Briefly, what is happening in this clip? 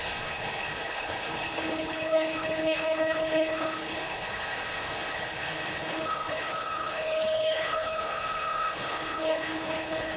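CNC router spindle whining at high speed as its bit carves a wooden board, over a steady hiss of cutting. The whine drops out briefly several times and comes back.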